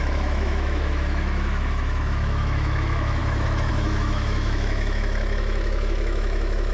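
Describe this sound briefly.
Caterpillar 3126 inline-six diesel engine idling steadily, with its air compressor building pressure in the truck's air-brake system.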